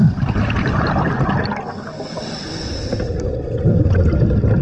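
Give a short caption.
Underwater water noise on a diver's camera: a steady low rush of water with irregular bubbling and gurgling swells as the diver swims and rises toward the surface.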